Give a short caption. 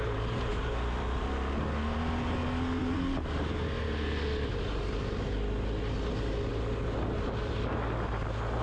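BMW R 1250 GS Adventure's boxer twin engine running steadily as the motorcycle rides along a dirt road, with wind noise on the microphone.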